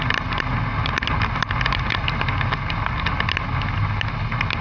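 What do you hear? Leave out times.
2001 BMW E39 M5's 4.9-litre V8 through a muffler-deleted exhaust with a Tubi resonated X-pipe, heard close to the tailpipes.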